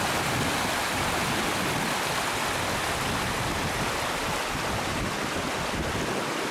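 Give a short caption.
Steady rushing noise of a shallow, stony river flowing, mixed with wind rumbling on the microphone.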